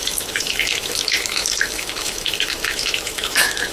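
Batter-coated pointed gourds deep-frying in hot oil: faint, irregular crackling and popping from the bubbling oil.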